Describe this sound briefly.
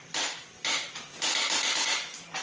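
Workshop tool noise from work on an ATV: faint scattered ticks.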